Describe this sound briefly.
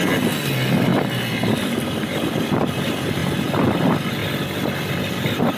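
Motorcycle running as it rides along a rough gravel dirt road, with frequent irregular knocks and jolts.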